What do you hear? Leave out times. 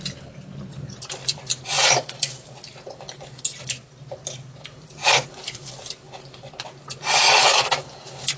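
Small round fruits being peeled by hand: scattered soft clicks and cracks of the thin shells.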